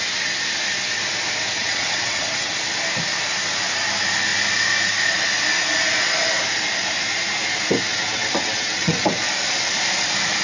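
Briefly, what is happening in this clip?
Steady hiss, with a few short knocks of wood being handled.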